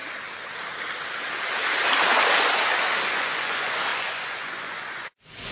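A rushing noise like surf, swelling to its loudest about two and a half seconds in and easing off, then cutting off abruptly near the end. A lower rumbling noise follows it.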